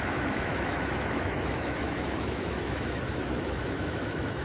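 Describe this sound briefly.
Floodwater and rain making a steady, loud rushing noise, with a low rumble underneath.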